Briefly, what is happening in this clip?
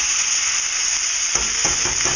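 Shrimp fried rice sizzling steadily in a hot wok.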